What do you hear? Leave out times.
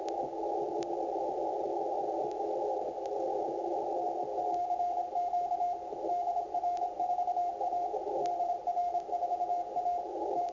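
Icom IC-7600 receiver audio in CW mode through its 500 Hz filter: many Morse code signals beeping over hiss that is held to a narrow band of pitch. Every so often the tones slide in pitch as the dial is tuned down across the 80-metre band.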